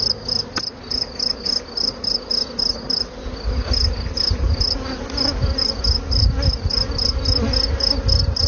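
A cricket chirping in a steady rhythm of several high chirps a second, over the buzzing of honeybees from an opened hive. From about three and a half seconds in, a low rumble joins.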